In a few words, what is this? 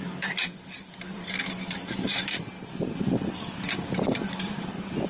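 ambient noise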